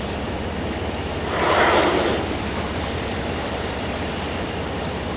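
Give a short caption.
Blue whale's blow.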